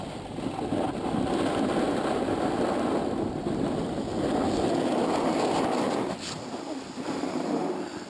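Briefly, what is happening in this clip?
Rushing noise of a downhill run on a groomed piste.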